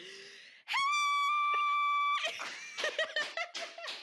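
A woman's mock scream, held loud at a single high, whistle-like pitch for about a second and a half after a short breathy intake, then breaking into laughter.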